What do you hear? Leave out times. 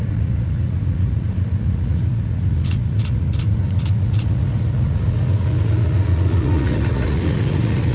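Diesel freight locomotives rumbling as they approach, growing steadily louder.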